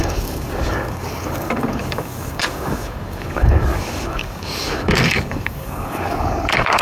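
Handling noises from plastic well drop pipe and a long rod being worked through it: a sharp click, a low thud, then clusters of knocks and scrapes near the end.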